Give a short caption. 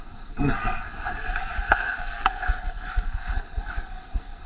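Skis sliding and scraping over snow, a steady hiss with many low knocks of wind buffeting the camera microphone and a few sharp clicks.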